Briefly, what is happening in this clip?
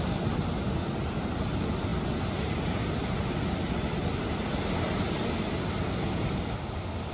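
Rough sea surf breaking and washing continuously onto a sandy beach: a steady, deep rushing noise of rolling waves.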